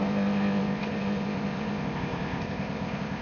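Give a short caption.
Kubota BX23S sub-compact tractor's three-cylinder diesel engine running steadily while its front loader lifts a heavy log, the engine note shifting slightly a few times.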